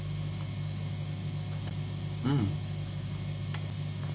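A steady low hum runs throughout. About two and a half seconds in, a man chewing a mouthful gives one short hummed "mmm" that bends up and down in pitch.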